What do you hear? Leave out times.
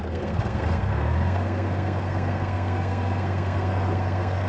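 Sonalika DI 50 tractor's diesel engine working the hydraulic lift to tip a loaded sand trolley.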